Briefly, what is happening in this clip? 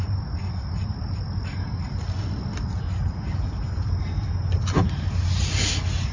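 Steady outdoor insect chirring with a low hum underneath.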